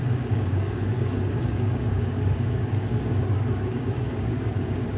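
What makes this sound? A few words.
pouring water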